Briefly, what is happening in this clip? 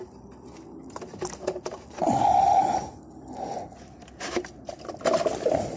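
Handling noise: a phone's microphone rubbing and scraping against a hoodie as it is carried.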